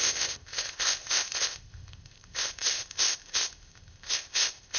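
A YJ magnetic 5x5 speed cube being turned quickly by hand: its plastic layers give short clicking swishes. They come in three quick runs with brief pauses between.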